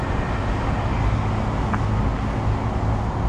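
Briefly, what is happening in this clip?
Steady wind rush and low rumble on the microphone of a camera moving along a dirt trail, with a couple of faint ticks.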